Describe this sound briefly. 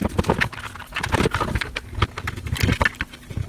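Small bolts being tightened into a 3D-printed plastic housing by hand, with irregular clicks, taps and scrapes of tools and plastic as the part is handled and turned over.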